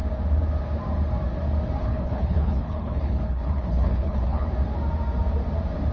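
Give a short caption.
Busan Metro Line 4 rubber-tyred light-metro train running at speed through a tunnel, heard from inside the front car: a steady deep rumble with a constant hum over it.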